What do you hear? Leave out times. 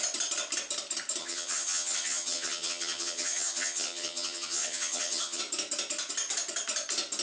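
Wire whisk beating an egg in a glass bowl: a fast, steady rattle of the metal tines clicking against the glass.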